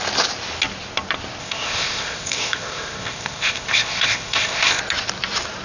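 A brief crunching rustle at the start, then scattered sharp clicks and soft rubbing as hands work a baitcasting fishing reel and rod.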